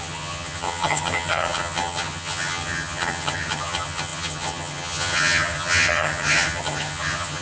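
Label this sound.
chicken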